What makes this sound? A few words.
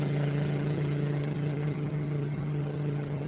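engine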